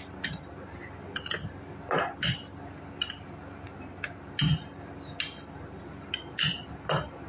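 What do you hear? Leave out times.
Irregular clinks and knocks while dough is rolled out and turned by hand on a marble counter: metal and glass bangles on the wrist clink, and a wooden rolling pin knocks on the stone.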